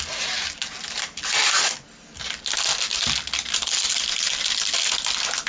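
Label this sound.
foil wrapper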